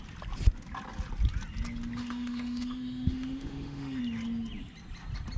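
Hands splashing and groping in shallow muddy water, with a sharp splash about half a second in. Birds chirp, and in the middle a low, drawn-out animal call lasts about three seconds and drops in pitch at its end.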